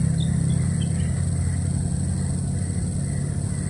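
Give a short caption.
Steady outdoor ambience: a constant low rumble with a thin, steady insect trill high above it, and a few faint chirps.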